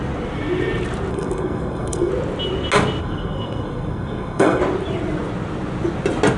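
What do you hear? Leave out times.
Three sharp knocks over a faint background.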